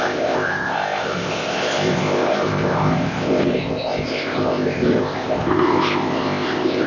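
Several rallycross car engines racing on a gravel track, their pitch rising and falling as the drivers rev through the corners and change gear.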